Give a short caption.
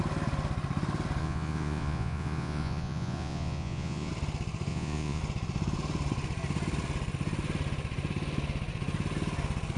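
The small engine of a Mahindra MP 461 walk-behind rice transplanter running steadily in a wet paddy, with a regular pulsing beat from the machine under the hum.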